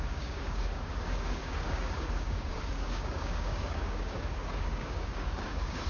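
Boat underway at sea: the stern wake churning and wind buffeting the microphone, over a steady low rumble.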